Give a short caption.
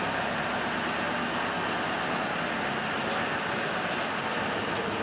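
Small tractor engine running steadily as the tractor drives up and passes close by towing a box trailer.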